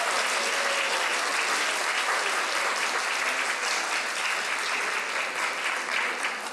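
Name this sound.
applause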